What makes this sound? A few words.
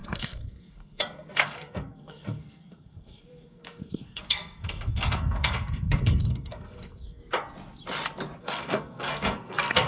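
ratchet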